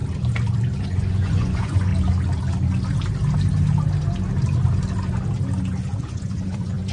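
Water running and dripping out of a plastic basket of catfish as it is lifted from a tank of water, over a steady low hum.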